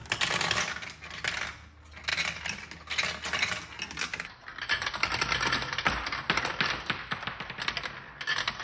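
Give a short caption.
Marbles rolling and clattering down the plastic chutes, funnels and tracks of a VTech Marble Rush marble run.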